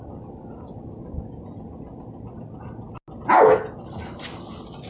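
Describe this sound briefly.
Dog barking at a balloon.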